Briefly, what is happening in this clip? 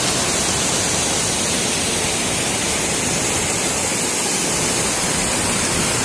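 Waterfall rushing over rocks: a steady roar of falling water.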